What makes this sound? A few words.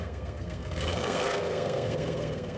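truck exhaust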